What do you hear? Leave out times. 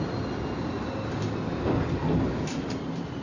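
Gakunan Railway electric railcar running, heard from inside the cab: a steady rumbling run with scattered sharp clicks and knocks from the wheels and track, and a faint whine slowly falling in pitch.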